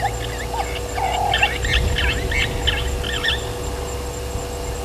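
Wild birds calling: rapid, repeated chirps that grow busiest from about one and a half to three and a half seconds in, then stop, over a lower repeated call in a short-then-long pattern that ends about one and a half seconds in. A faint steady hum runs underneath.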